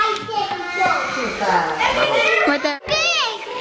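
Children's voices, talking and playing over one another in a small room. There is a brief break about two and a half seconds in, followed by a high, swooping squeal.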